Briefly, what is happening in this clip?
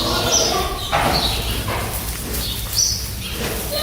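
Newborn piglets squealing: many short, high-pitched calls that arch up and down, repeated through the stretch.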